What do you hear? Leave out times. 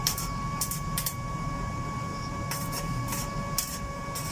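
Stick welding on a steel gate frame: a steady high whine and hum from the small inverter welding machine, with irregular sharp crackles and clicks from the arc.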